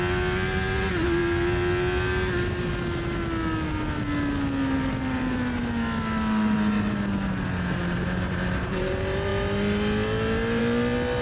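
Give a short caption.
750 cc inline-four superbike engine heard from onboard at high revs on track, its pitch rising under throttle and falling off into corners, with short dips at gear changes and a steady rush of wind.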